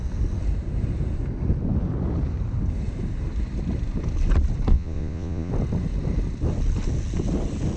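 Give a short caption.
Wind rushing over the microphone of a mountain bike riding fast down a dry dirt trail. Tyres rumble over the ground throughout, with frequent short knocks and rattles from the bike.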